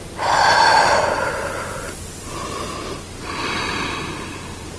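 A woman's slow, audible breathing while holding a deep forward fold: a louder breath starting about half a second in, then two softer breaths.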